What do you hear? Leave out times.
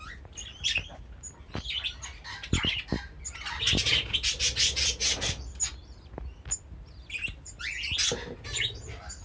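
Budgies chirping and squeaking in short bursts.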